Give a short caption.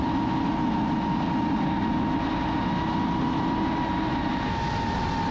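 DJI FPV drone's motors and propellers whining in flight over a rushing noise.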